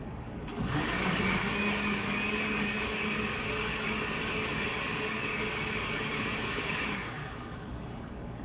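Countertop blender pureeing green tomatillo and jalapeño salsa: the motor comes up to speed about half a second in, runs steadily for about six seconds, then shuts off.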